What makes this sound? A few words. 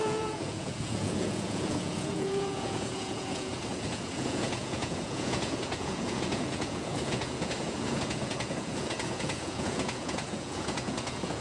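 train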